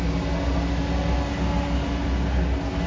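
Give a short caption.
SANY SY80U mini excavator's diesel engine and hydraulics running steadily as the machine swings and works its boom.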